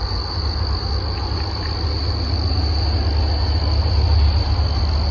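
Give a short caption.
An approaching diesel locomotive sounds its multi-chime air horn.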